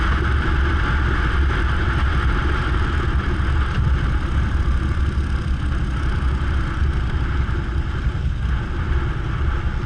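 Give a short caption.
Touring motorcycle engine running steadily at a low, even cruising pace, heard from on board, with a deep rumble under a constant hiss of wind and road noise.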